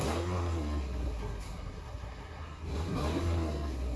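2005 Dodge Dakota's 4.7-litre V8 revved twice through a dual exhaust with a Jones JFP glass-pack muffler and the factory resonator still fitted, the second rev about three seconds in. It is a deep exhaust note that is too quiet for the owner with the resonator on.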